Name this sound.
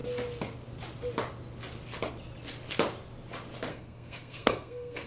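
clicks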